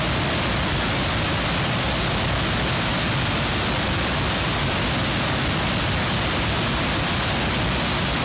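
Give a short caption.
Large waterfall: a loud, steady rush of falling water, an even hiss that spreads from deep rumble to high pitches and does not change.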